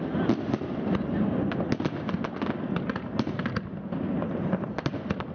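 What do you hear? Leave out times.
Aerial fireworks display: shells bursting in a rapid, continuous barrage of sharp bangs, many overlapping, with no let-up.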